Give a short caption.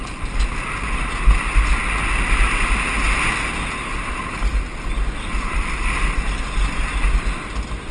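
Wind buffeting a helmet-mounted camera as a downhill mountain bike rolls fast over cobblestones, with a steady rumble and rattle from the bike.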